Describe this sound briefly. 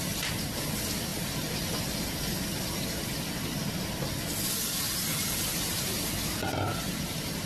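Sliced fresh mushrooms sizzling in a steel wok over a gas flame, stir-fried with a metal spatula.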